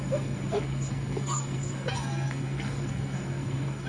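Black Russian terrier puppies giving short, scattered whimpers and yips as they play, some gliding up in pitch, over a steady low hum.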